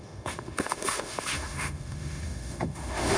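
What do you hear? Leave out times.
Footsteps and handling noise on stone paving.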